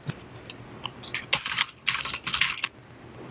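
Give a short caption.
Typing on a computer keyboard: irregular runs of key clicks with pauses between them.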